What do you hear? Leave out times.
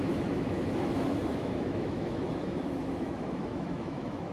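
Bucharest Metro CAF train on the station track.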